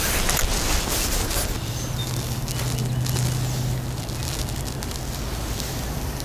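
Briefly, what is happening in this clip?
Handling noise from a spinning rod and reel being worked.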